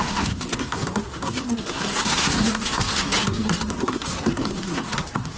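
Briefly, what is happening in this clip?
Domestic fancy pigeons cooing.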